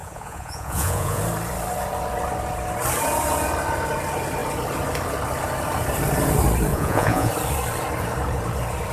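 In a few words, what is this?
truck engine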